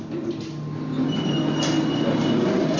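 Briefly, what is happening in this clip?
Elevator car's sliding doors opening at the top landing: a rising mechanical rumble and whir from the door operator.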